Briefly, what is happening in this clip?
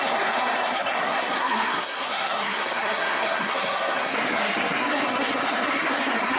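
Mini tractor's small four-stroke petrol engine running steadily while the tractor pulls a two-furrow plough through the ground. The engine note shifts abruptly a few times.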